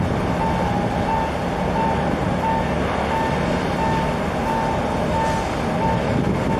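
A vehicle's reversing alarm beeping at an even pace, a little under two beeps a second, each beep one steady mid-pitched tone, over a steady low rumble.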